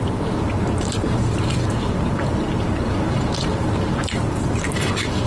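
Close-miked mouth chewing food, with scattered short wet clicks and smacks, the loudest a little over three and a half seconds in.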